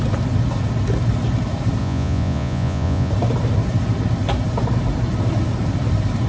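Steady low hum over an even hiss from the kitchen stove under a wok of cooking cabbage, with a faint click about four seconds in.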